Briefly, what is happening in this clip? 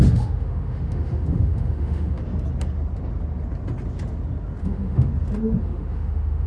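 Passenger train running, heard from inside the carriage.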